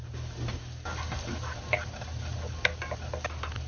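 Chopped garlic and sliced ginger sizzling in hot olive oil in a pan, with a wooden spoon giving scattered clicks and scrapes against the pan as it is stirred.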